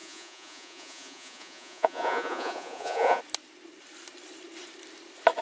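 Cleaver slicing through a seared beef roast on a wooden cutting board. There are two slicing strokes, about halfway through and near the end, each a short rasp of the blade through the meat with sharp taps of the blade on the board.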